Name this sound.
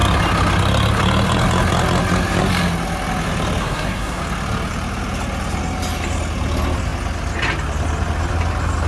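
tractor engine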